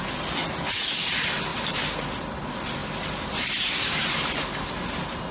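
Kanjivaram silk saree rustling as its pleated folds are handled, with two soft swishes of fabric about half a second in and about three seconds in.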